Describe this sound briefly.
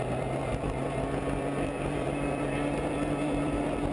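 Onboard sound of a racing powerboat at full speed: its engine running hard and steady under a rush of wind and water.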